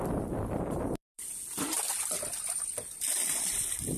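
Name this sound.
boat paddle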